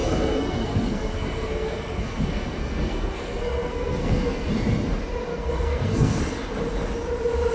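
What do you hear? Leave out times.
Tokyo Metro 7000 series subway train departing.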